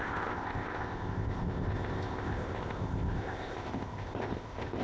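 Mountain bike rolling fast along a leaf-covered dirt singletrack: steady tyre rumble and wind buffeting the on-bike camera microphone, with a few sharp knocks from the bike over bumps about four to five seconds in.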